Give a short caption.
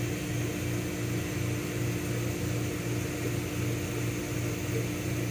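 Steady electrical hum of running aquarium equipment, a constant buzzing drone with a faint hiss over it.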